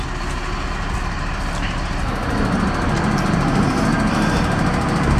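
Diesel engine of a mobile crane running steadily during a lift, growing louder from about two and a half seconds in.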